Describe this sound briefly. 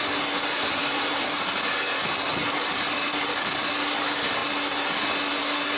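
Electric hand mixer running at a steady speed with a constant motor hum, its beaters whisking sponge-cake batter in a glass bowl.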